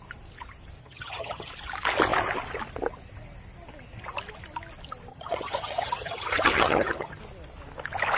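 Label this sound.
water splashing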